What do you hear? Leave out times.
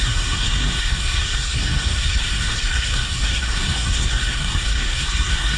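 Zip line trolley pulleys running fast along the steel cable, a steady high whine of several tones over heavy wind rushing on the microphone.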